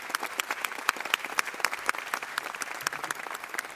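Applause from the seated legislators: many hands clapping at once, a dense, irregular patter.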